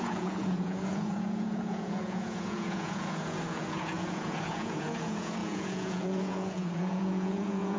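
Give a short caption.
Junior sedan race cars racing on a dirt speedway, their engines running hard in a continuous drone whose pitch wavers, dipping and climbing again a couple of times as the cars go through the turns.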